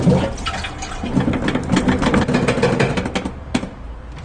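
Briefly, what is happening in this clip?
Push-button toilet cistern being flushed: a few knocks and clunks.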